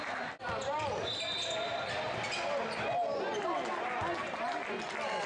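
Basketball bouncing on a hardwood gym floor amid players' and spectators' voices in a large gym; the sound drops out briefly about three quarters of half a second in.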